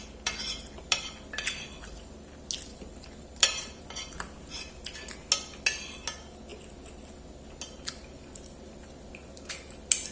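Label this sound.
cutlery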